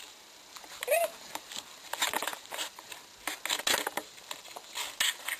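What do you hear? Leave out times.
Irregular scuffs, taps and bumps of a kitten playing and scrambling on a hardwood floor.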